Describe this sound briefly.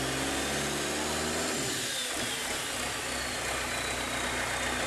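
Cummins 4BT four-cylinder turbo diesel running on a stand.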